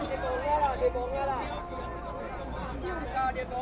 East Gate of Taipei City - Anger
Protesters, Shouting slogans, Binaural recordings, Sony Pcm d50+ Soundman OKM II